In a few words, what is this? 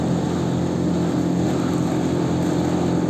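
shredder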